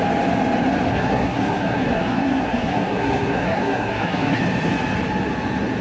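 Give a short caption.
Tokyo Metro 07 series electric train running at speed, heard from inside the car: traction motor and VVVF inverter hum over wheel-on-rail noise.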